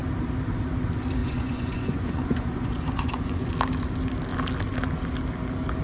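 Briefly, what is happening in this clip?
Hot coffee poured from a French press into a mug.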